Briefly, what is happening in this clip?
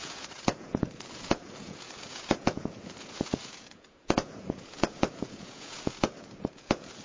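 A fireworks battery (cake) firing: a rapid run of launch thumps and aerial bursts over a crackling hiss.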